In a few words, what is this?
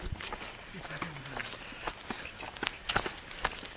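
footsteps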